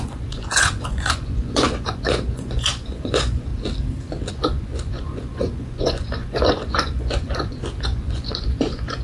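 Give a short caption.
A person chewing crunchy fried chicken with the mouth close to the microphone: an irregular string of sharp crackles and crunches from the crispy breading.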